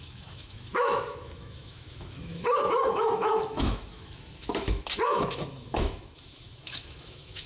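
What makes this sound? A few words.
dog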